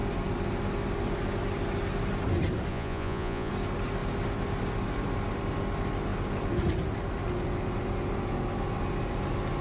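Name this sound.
concrete pump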